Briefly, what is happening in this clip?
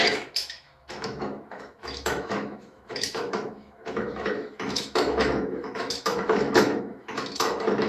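Pipe wrench and metal tap fittings clicking, scraping and clanking as the new nut on a sink mixer tap is worked tight: a long run of quick small knocks and rattles.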